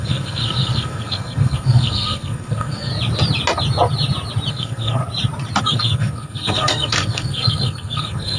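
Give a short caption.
Chickens in the background.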